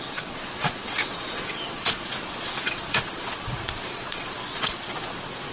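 A spade chopping into dry ground, digging a fire pit: sharp strikes at roughly one-second intervals, four loud ones and a few lighter ones between.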